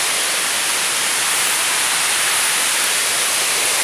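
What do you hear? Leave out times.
Steady rushing of the Sandanska Bistritsa, a mountain river: an even, unbroken hiss of running water.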